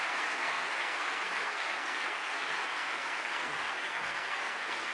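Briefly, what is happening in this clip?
Audience applauding, a steady, even clapping of many hands.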